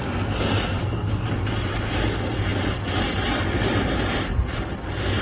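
Gas welding torch flame hissing steadily as it plays on a steel cylinder, with a steady low hum underneath.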